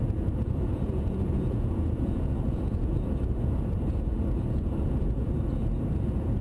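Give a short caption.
Steady road and engine rumble inside a moving car's cabin, picked up by a windshield-mounted dash cam's built-in microphone.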